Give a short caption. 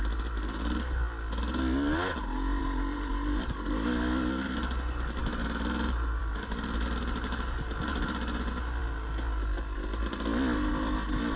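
Dirt bike engine revving up and falling back again and again as the throttle is worked on a rough enduro trail, with clattering and knocking from the bike over the terrain.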